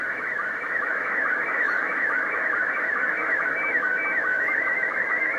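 Slow-scan TV (SSTV) picture signal received on an Alinco DX-SR8T HF transceiver: a continuous warbling stream of high tones that step and slide rapidly between a low sync tone and a band of higher picture tones.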